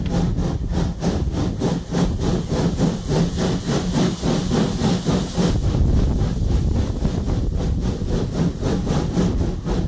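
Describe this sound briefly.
Steam tank engine working hard up a gradient: its exhaust chuffs in a steady, even rhythm over the rumble of the carriage wheels on the rails.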